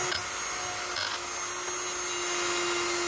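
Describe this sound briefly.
Dremel rotary tool running at a steady speed.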